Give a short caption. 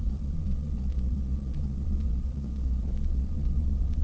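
Cessna 310Q's twin Continental six-cylinder engines running at low power while the plane lines up for takeoff, with a thin steady whine above the rumble.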